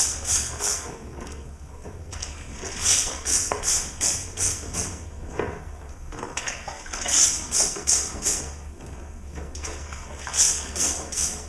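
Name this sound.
scrub brush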